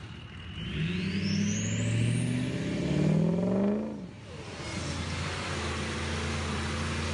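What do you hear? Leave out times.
Pickup truck engine running steadily.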